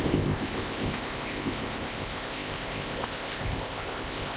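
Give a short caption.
Heavy rain falling steadily, with thunder rumbling.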